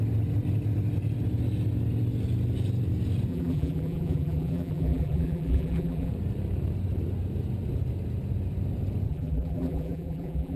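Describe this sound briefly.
Golf cart running steadily as it drives along a dirt track, with other engines now and then revving up and down in pitch.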